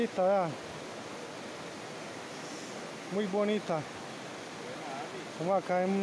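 Steady rushing of a creek's flowing water.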